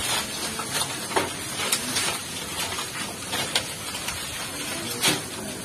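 Leafy branches rustling as they are handled by hand, with stems snapping now and then. It comes as a scatter of irregular small crackles and snaps, with a sharper snap about one and a half seconds in and another near the end.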